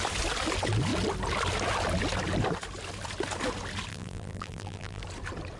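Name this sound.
fish splashing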